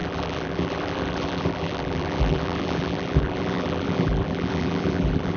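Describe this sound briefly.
Rain hitting a car's windshield and roof, heard from inside the moving car along with steady tyre and road noise on a wet road.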